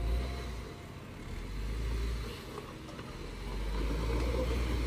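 Off-road Jeep engine running at low revs as it crawls along the rocky trail, a deep steady rumble under a rough noisy haze.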